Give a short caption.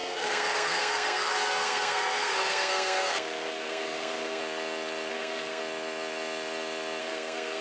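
High-pressure washer running steadily while a rotary surface cleaner sprays a metal roof.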